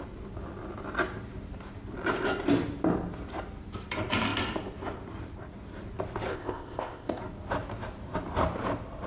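A cardboard box being opened and a white plastic chip-maker tray slid out of it: faint rubbing and scraping of cardboard, with scattered light clicks and knocks of plastic.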